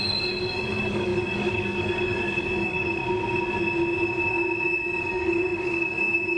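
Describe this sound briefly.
Wheel flanges of a long freight train of hopper cars squealing as it rounds a tight curve: several steady high-pitched squeals that come and go and overlap, over the rumble of the rolling cars.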